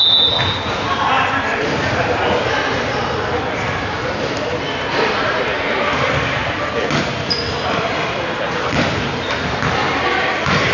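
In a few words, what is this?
referee whistle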